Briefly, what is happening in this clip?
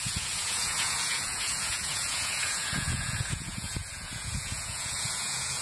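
Water from a garden hose spraying onto the hot coals of a burnt-out tree stump, hissing steadily as it flashes to steam.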